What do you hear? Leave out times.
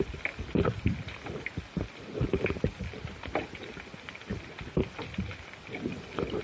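Muffled underwater sound.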